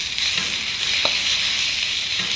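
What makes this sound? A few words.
frying food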